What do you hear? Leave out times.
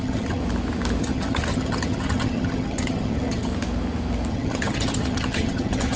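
Sausage seasoning shaken from a bag into a bowl of ground venison: scattered small ticks and rustles of the bag and falling granules, over a steady low background hum.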